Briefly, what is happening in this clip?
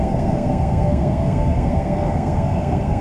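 Road and wind noise from a moving car: a dense low rumble with gusty hiss.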